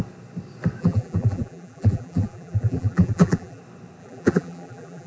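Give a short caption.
Typing on a computer keyboard.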